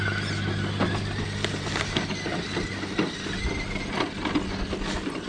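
Enduro Trailwalker RC crawler's electric motor and gears whining steadily as it drives along a rocky dirt trail, with scattered clicks and crunches from the stones and gravel.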